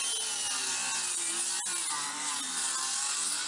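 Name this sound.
circular saw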